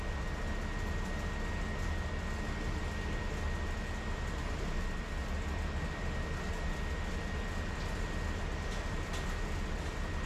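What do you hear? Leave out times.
City transit bus engine rumbling steadily, heard from inside the passenger cabin.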